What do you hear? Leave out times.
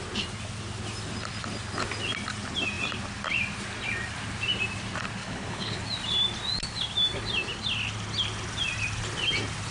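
Birds chirping in repeated short phrases over soft sounds of puppies playing in grass, with a few sharp clicks.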